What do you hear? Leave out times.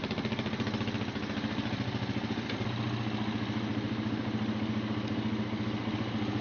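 1998 Honda Foreman 450 ES ATV's air-cooled single-cylinder four-stroke engine idling steadily.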